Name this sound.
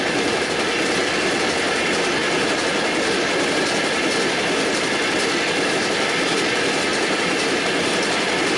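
freight train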